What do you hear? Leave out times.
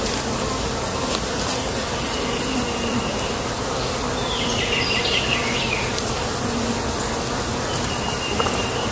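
Honeybees humming steadily around an opened hive as a brood frame is lifted out and inspected.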